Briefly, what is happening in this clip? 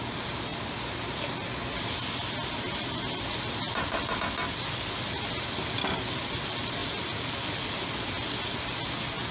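Spiced chicken, potatoes, onions and freshly added chopped tomatoes frying in a nonstick wok: a steady sizzle while a spatula stirs.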